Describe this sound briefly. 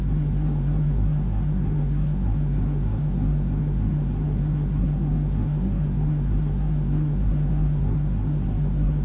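Steady low electrical hum with several overtones, unchanging in pitch and level throughout.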